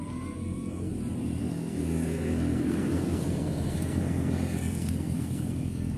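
Motorcycle passing by, its engine growing louder to a peak about two to four seconds in and then easing off.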